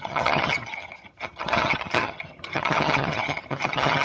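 Pull-cord starter of a 1950s David Bradley two-stroke chainsaw being yanked again and again, about once a second. Each pull is a short rasping whirr with fast clicks as the engine is turned over to spin its magneto for testing.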